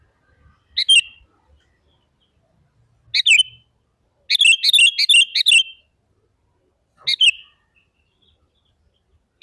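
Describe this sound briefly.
Sooty-headed bulbul (kutilang) singing loudly.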